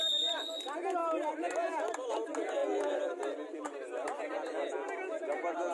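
A referee's whistle blown once, a short, loud high blast lasting under a second near the start, over the continuous chatter and shouting of a large crowd of spectators.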